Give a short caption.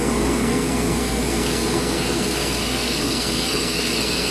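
Wood lathe running steadily with a constant motor hum while a chisel cuts the spinning wooden screwdriver handle.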